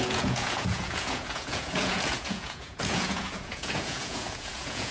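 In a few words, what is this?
packaging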